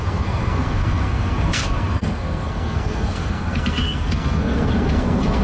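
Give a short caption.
Beaten eggs frying in oil on a large flat iron griddle (tawa).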